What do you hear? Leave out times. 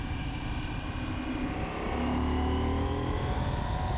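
KTM 790 Adventure's parallel-twin engine under way, pitch climbing as it accelerates and dropping at each gear change, several times over. A constant low rumble of wind on the microphone runs underneath.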